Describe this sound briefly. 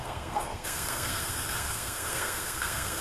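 Pen writing on paper, faint light scratches over a steady low hum and a high hiss that cuts in and out abruptly.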